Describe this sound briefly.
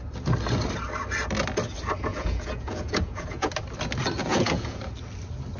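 Polyurethane breather hose being fed and pulled by hand through a crowded engine bay, with scattered clicks, taps and rubbing as it catches on other hoses and parts.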